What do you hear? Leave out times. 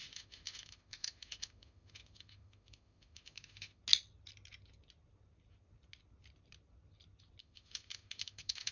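A cardboard toy box and its plastic packaging are opened and handled.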